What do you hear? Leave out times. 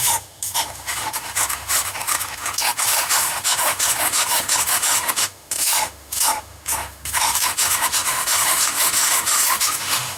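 Thick ground melon-seed paste being rubbed and scraped through a metal wire-mesh strainer: rapid, irregular rasping strokes against the mesh.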